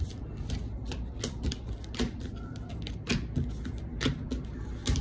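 Tarot cards being handled and laid out on a table: a dozen or so light, irregular clicks and taps.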